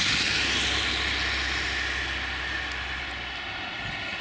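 Distant engine rumble with a hiss, slowly fading away; the low hum drops out about four seconds in.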